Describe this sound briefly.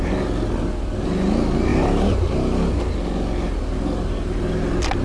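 KTM 790 motorcycle's parallel-twin engine running under throttle on a dirt track, the revs rising and falling.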